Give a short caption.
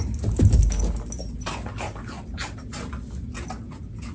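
A dog moving about on a rug while changing positions.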